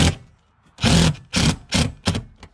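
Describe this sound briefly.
Cordless brushless drill driving screws to fasten standing seam metal roof panels. It runs in repeated bursts.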